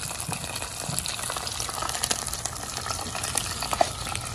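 Coated squirrel meat deep-frying in a stainless steel pot of hot oil: a steady, dense sizzle and crackle of bubbling oil, with one sharper pop about four seconds in.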